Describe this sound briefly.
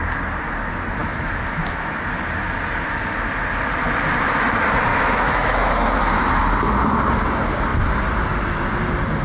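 Street traffic.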